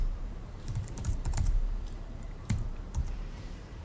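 Typing on a computer keyboard: a run of irregular key clicks, the first one the loudest.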